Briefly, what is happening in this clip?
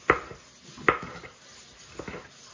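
Knife chopping small hot peppers finely.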